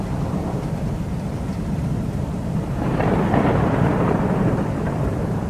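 Summer thunderstorm: a steady low rumble of thunder over rain, swelling into a louder peal about two and a half seconds in that dies back over the next two seconds.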